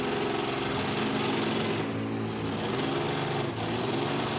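Engines of several wrecked demolition derby cars running and revving together, their pitch rising and falling as the drivers accelerate and back off.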